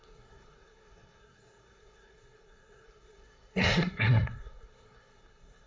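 A person coughs twice, about half a second apart, around three and a half seconds in, over a faint steady electrical hum.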